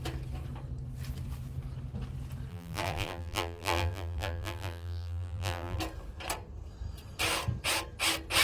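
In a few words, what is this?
ratchet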